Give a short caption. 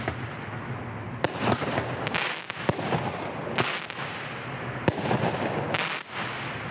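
Black Cat Picnic Pack firework cakes (three six-shot cakes) firing their aerial shots.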